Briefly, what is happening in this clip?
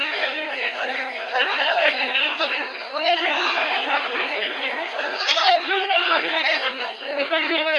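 Crowd chatter: many men talking at once, their overlapping voices making a steady babble with no single voice standing out.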